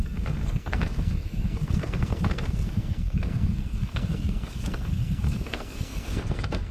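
Transition Relay mountain bike ridden fast downhill on a dirt and leaf singletrack, run without its battery so no motor is heard: wind rumbling on the camera mic, tyres on dirt, and frequent sharp clicks and rattles of the bike over bumps.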